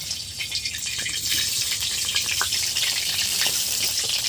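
Spice-coated eggplant slices going one after another into hot oil in an iron kadai, sizzling with scattered crackles. The sizzle grows louder as more slices go in.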